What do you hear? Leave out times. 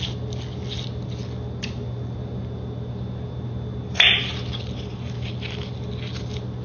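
Liquid-filled rubber balloons being cut open with scissors over a glass bowl and emptied, with sharp snips and their glue, water and borax activator splashing out into the bowl.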